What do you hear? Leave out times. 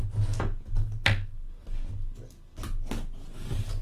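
A knife slicing through packing tape along the seam of a cardboard shipping box: short scrapes and sharp ticks of the blade on tape and cardboard, with the box being handled.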